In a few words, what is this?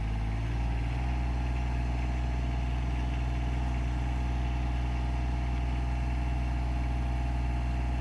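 tractor engine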